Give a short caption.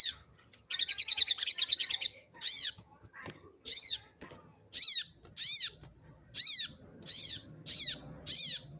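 Male olive-backed sunbird singing: rapid, high-pitched twittering trills in long runs, broken by short separate chips and brief pauses.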